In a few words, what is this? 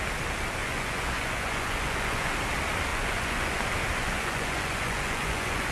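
noise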